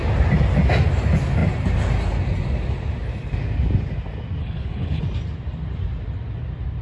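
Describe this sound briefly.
Freight train of flat wagons rolling past.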